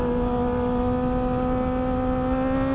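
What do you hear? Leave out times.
Kawasaki ZX-4RR's 399 cc inline-four engine running at high revs under way, its pitch climbing and sagging with the throttle and stepping sharply at gear changes several times. A steady rush of wind and road noise runs underneath.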